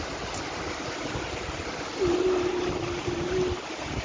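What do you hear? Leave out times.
Wind buffeting the microphone in a steady rush.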